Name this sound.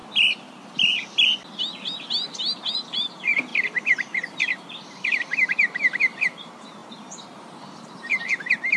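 bird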